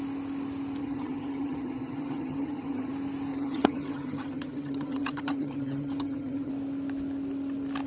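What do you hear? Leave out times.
A steady low electrical hum on a single tone, with a few light clicks and knocks from handling small devices and their box.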